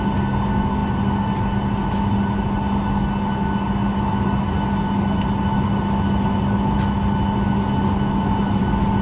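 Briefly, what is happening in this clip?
Boeing 737-900ER cabin noise during pushback.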